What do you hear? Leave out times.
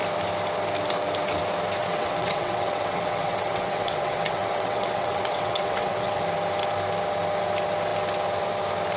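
Chicken pakoda pieces deep-frying in hot oil: a steady bubbling sizzle dotted with fine crackles. A steady low hum runs under it.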